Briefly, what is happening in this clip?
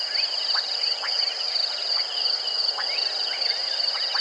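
Night chorus of insects and frogs: a steady, high, pulsing trill from insects, with many short chirps that slide down in pitch scattered throughout.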